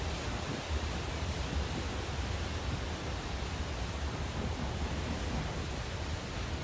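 Steady rush of wind and sea from the deck of the moving ferry Blue Star Delos, over a low rumble.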